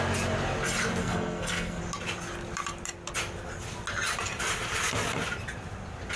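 Metal spoon and fork clinking and scraping against a ceramic soup bowl while eating noodle soup, a scattered run of sharp clinks with the loudest pair about five seconds in.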